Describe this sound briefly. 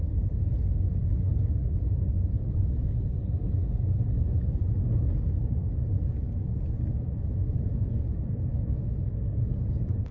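Steady low rumble of tyre and engine noise inside a car cruising on a motorway.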